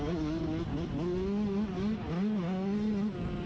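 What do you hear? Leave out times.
Motocross bike's engine running hard under the rider.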